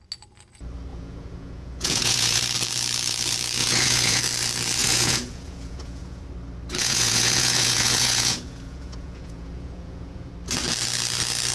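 MIG welder laying beads on black (non-galvanized) steel pipe fittings: three runs of steady arc crackle, about three and a half, one and a half and two seconds long, with a low hum between them. A few light clicks near the start.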